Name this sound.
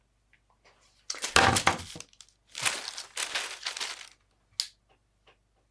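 plastic bag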